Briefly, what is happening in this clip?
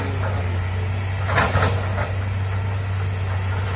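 Hitachi hydraulic excavator's diesel engine running with a steady low drone as the machine works.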